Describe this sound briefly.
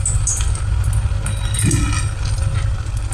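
Paneer pakoras deep-frying in hot oil in a steel kadhai: the oil sizzles in stretches, broken by sharp metal clinks of a spoon against the steel batter bowl and the kadhai. A steady low hum runs underneath.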